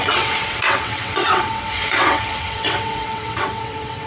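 Steel ladle stirring and scraping through watery pea-and-masala gravy in a steel kadai, with a scrape or clink about once a second, the sharpest a little under a second in.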